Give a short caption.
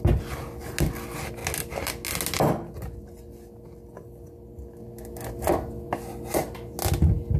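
Chef's knife cutting a raw butternut squash in half on a wooden cutting board: irregular knocks and thuds as the blade works through the hard squash.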